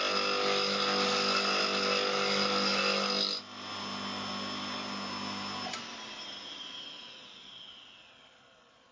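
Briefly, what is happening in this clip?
Electric motor of a tool and cutter grinder running with a cup grinding wheel spinning.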